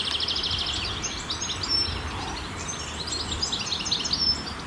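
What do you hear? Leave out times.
Songbirds singing around a pond.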